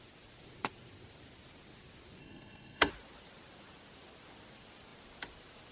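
Three sharp knocks or cracks about two seconds apart over the steady hiss of an unattended field recorder; the middle one is much the loudest and the last the faintest.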